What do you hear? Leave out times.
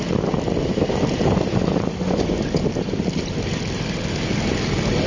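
Steady street traffic noise: a dense mix of vehicle engines and tyres running on the road.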